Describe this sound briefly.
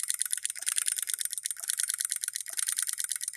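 Hand-built electric hit-and-miss solenoid engine running: a fast, steady clatter of its moving parts.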